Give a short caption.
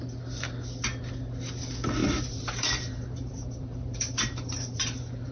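A few short, light clinks and knocks of kitchenware being handled, such as glass jars, metal lids and the slow cooker's crock, spaced irregularly over a steady low hum.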